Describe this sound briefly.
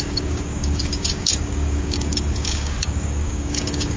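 Metal climbing gear on a harness rack, carabiners and trad protection, clinking and jangling in scattered bright clicks as the climber moves.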